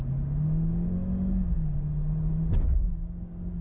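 Chevy Cruze's 1.4-litre turbocharged four-cylinder engine pulling hard from a stop, heard from inside the cabin, driven to show its bad turbo lag. The engine note rises over the first second and a half, dips briefly, holds, then falls near the end, with one short sharp click about two-thirds through.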